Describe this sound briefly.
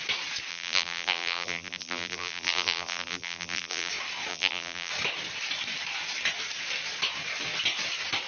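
Heavy rain and hail falling hard: a dense, steady hiss thick with the sharp ticks of hailstones striking the ground and vehicles.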